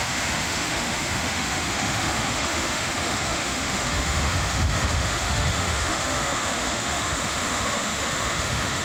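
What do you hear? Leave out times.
Todoroki Falls' water rushing and splashing into its rock pool, a steady loud rush of falling water.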